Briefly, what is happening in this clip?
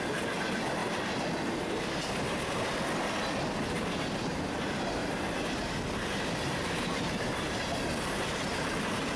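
Freight train's open-top hopper cars rolling steadily past, steel wheels clacking over the rail joints, with a faint high wheel squeal wavering in and out.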